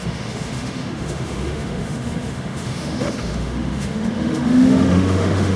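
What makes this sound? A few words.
motor hum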